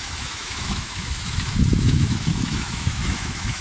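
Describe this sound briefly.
Small waterfall falling onto rock and into a pool: a steady hiss of splashing water, with uneven low rumbling underneath.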